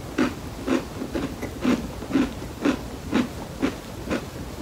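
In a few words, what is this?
chewing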